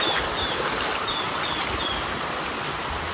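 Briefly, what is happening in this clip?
Shallow river water flowing steadily, with splashes of people wading through it barefoot, more regular in the first part.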